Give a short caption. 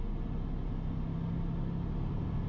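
Semi-truck's engine and road rumble heard from inside the cab while it rolls slowly.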